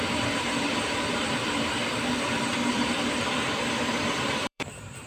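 Steady rushing hiss of a steamer pot of water at a full boil on a gas stove, which cuts off suddenly about four and a half seconds in, leaving a much fainter hiss.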